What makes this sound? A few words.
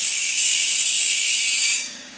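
wood cutting machine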